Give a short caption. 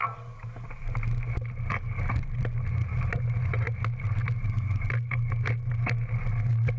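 Riding noise from a camera mounted on the back of a dual-suspension mountain bike: wind buffeting the microphone and the rear knobby tyre rumbling on pavement, with frequent small knocks and rattles over bumps.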